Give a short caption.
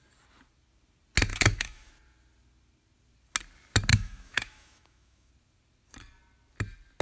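Desk stapler being pressed again and again.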